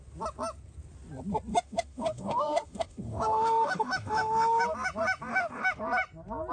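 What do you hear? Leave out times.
Canada goose honking and clucking: loud runs of rapid, pitched honks in several bouts, with single calls scattered between them.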